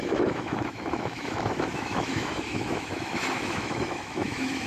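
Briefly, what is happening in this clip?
Container wagons of a freight train rolling past close by. It is a steady rumble with repeated clicks as the wheels run over the rail joints.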